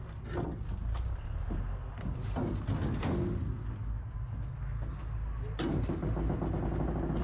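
A vehicle's engine running with a steady low rumble. Several sharp knocks and clunks come through it, two close together about halfway, and a rattling clatter starts near the end.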